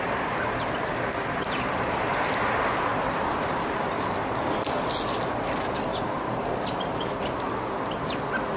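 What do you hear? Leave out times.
Steady background hum with scattered short, high chirps and sharp clicks around a garden seed feeder.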